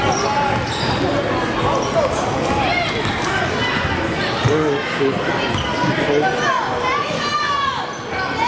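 A basketball being dribbled on a hardwood gym floor, with players and spectators shouting over it, echoing in the large gym.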